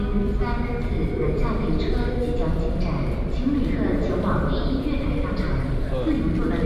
HSR Taoyuan Station, Taiwan - At the station platform
At the station platform, Binaural recordings, Sony PCM D100+ Soundman OKM II